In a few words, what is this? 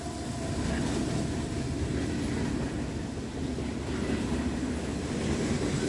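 freight train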